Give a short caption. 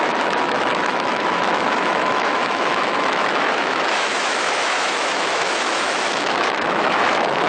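Ariel Atom's four-cylinder engine accelerating hard.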